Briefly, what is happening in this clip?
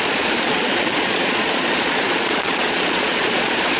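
Flowing water rushing steadily, with three brief faint clicks.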